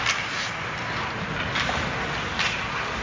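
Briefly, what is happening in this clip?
Ice hockey play on the rink: several short, sharp skate-blade scrapes on the ice, irregularly spaced, over a steady rink din.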